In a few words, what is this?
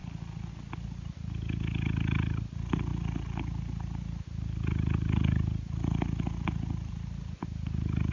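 cat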